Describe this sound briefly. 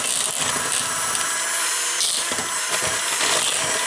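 Electric hand mixer running steadily, its two beaters churning thick cake batter of creamed butter, brown sugar and eggs.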